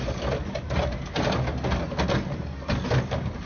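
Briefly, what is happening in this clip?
Front-loader garbage truck with a Curotto-Can automated arm approaching, its diesel engine running and growing louder.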